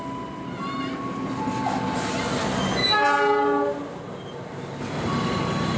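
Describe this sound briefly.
KA Pangrango passenger train behind a CC 206 diesel-electric locomotive pulling into the station.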